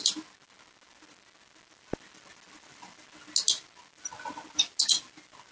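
Three quick double-clicks of a computer mouse: one near the start and two more near the end, the later two about a second and a half apart. Otherwise near silence.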